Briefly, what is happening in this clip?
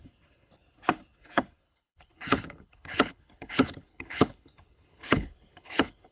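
Chef's knife slicing through a raw peeled potato onto a wooden cutting board.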